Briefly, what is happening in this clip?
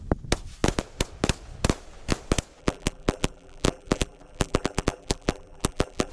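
An 81-shot Astroboy Fireworks Dempsey Roll cake firing in full: a fast, dense run of bangs and pops, shot after shot with hardly a gap.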